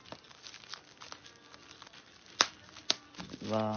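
Plastic bubble wrap handled with faint crinkling and small clicks, then two sharp bubble pops about half a second apart past the middle.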